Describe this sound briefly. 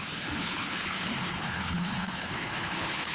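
N-gauge model train (Greenmax Kintetsu 12410 series) running along the track: a steady whirring rattle of the motor and wheels with scattered clicks.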